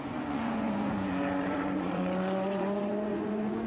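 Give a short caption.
Several Mercedes-AMG GT4 race cars with 4.0-litre twin-turbo V8s accelerating hard in a group. Overlapping engine notes climb in pitch, dropping sharply at upshifts a few times.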